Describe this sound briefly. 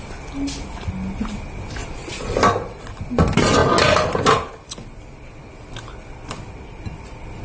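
Eating by hand from a plate of rice and side dishes: scattered clicks and clinks of fingers and food against the plate.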